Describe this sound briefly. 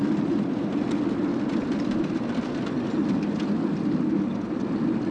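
Miniature railway train running along its track: a steady rumble with a few sharp clicks.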